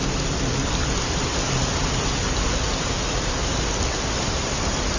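Steady splashing hiss of a fountain's many small water jets.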